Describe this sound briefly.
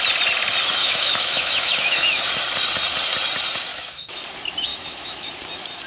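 Fish and vegetables frying in oil in a wide black iron pan over a wood fire.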